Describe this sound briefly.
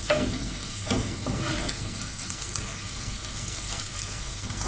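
Chopped onion and garlic sizzling in hot oil in a frying pan, with a steady hiss, while a spatula stirs them, scraping and tapping on the pan many times.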